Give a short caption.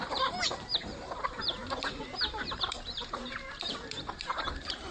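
A flock of native chickens feeding. Hens cluck.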